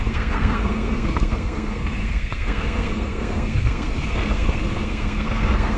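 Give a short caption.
Mountain bike rolling fast down a rocky dirt singletrack: tyres rumbling over dirt and stones, with wind noise on the action camera's microphone.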